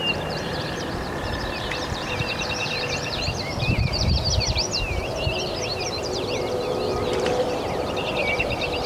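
Several songbirds chirping and singing throughout over a steady low hiss, with a brief low rumble about three and a half seconds in.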